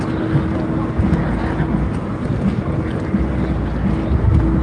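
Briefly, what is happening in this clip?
Street ambience.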